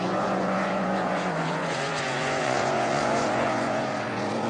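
Racing powerboat engine running flat out as the boat passes, its pitch dropping about one and a half seconds in.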